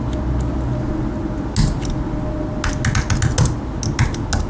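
Typing on a computer keyboard: a single keystroke about one and a half seconds in, then a quick run of key clicks and a few scattered ones after it.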